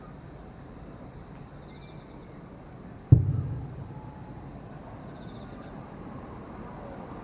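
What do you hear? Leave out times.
Distant aerial firework shells bursting.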